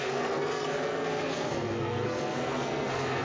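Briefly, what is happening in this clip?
A field of dirt-track race cars running laps together, several engines heard at once with their pitch rising and falling as the cars circle the oval.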